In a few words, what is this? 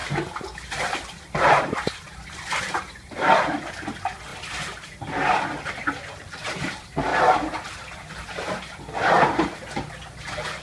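goose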